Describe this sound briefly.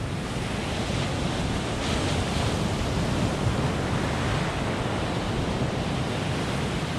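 Sea surf breaking and washing up a pebble beach, with wind on the microphone.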